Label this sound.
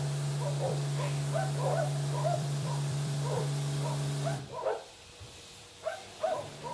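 car wash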